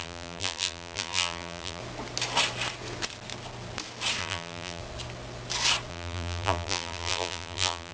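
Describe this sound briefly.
A ferret nosing and pulling at a crinkly plastic treat bag.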